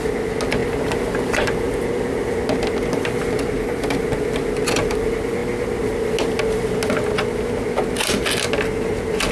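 Light clicks and knocks from a Traxxas Stampede RC truck being handled. They are scattered at first and bunch into quick clusters in the last few seconds, over a steady low hum.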